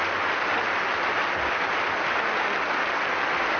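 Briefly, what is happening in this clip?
Large theatre audience applauding steadily in an ovation.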